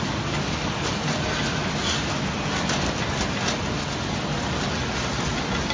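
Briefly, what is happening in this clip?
Orange packing-line machinery running steadily: conveyors and a roller sorter with oranges rolling and bumping along, over a low motor hum.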